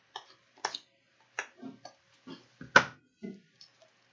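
Hockey trading cards being flipped through by hand: a faint, irregular string of soft card clicks and snaps, with one sharper tap about three seconds in.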